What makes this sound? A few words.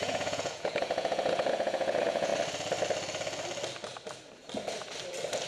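airsoft gun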